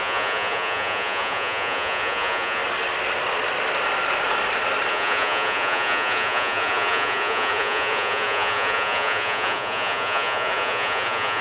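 Liectroux K6 robot vacuum cleaner running steadily on a tile floor, its motors and spinning side brushes making a continuous mechanical whir with a few light clicks.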